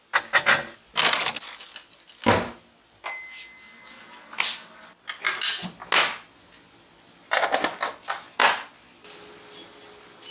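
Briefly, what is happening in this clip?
Handling sounds of plastic and glass baby-bottle gear and kitchen appliances: a string of irregular clicks, taps and clatters as items are picked up, set down and moved.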